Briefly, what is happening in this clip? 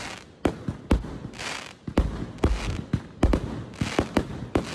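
Aerial fireworks bursting in rapid, continuous volleys.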